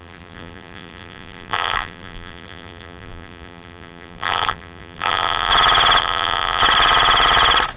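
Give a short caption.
Airsoft electric rifle (AEG) firing.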